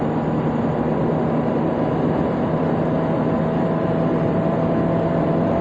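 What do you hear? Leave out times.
Motorcycle engine running steadily at cruising speed under a constant rush of wind and road noise.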